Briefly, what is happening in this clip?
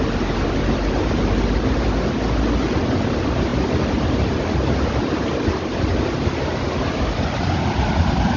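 A long, steady rushing noise of a passing vehicle.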